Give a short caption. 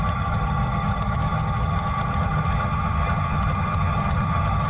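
Kawasaki Ninja 250's parallel-twin engine accelerating through the gears.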